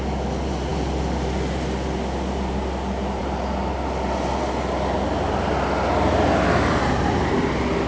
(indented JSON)
{
  "title": "多良村, Taimali Township - the waves and Traffic Sound",
  "date": "2014-09-05 17:28:00",
  "description": "Sound of the waves, Traffic sound\nZoom H2n MS +XY",
  "latitude": "22.48",
  "longitude": "120.95",
  "altitude": "28",
  "timezone": "Asia/Taipei"
}